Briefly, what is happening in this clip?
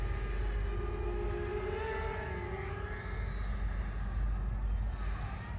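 ZMR 250 racing quadcopter's brushless motors and propellers whining.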